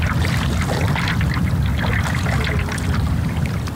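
Paddleboard paddles dipping and pulling through calm water, with water trickling and dripping off the blades in many small scattered splashes, over a low steady rumble.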